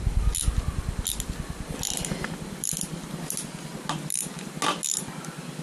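A socket ratchet clicking in short bursts, about one every three-quarters of a second, as a 10 mm nut at the motorcycle's clutch lever is worked with a ratchet and socket.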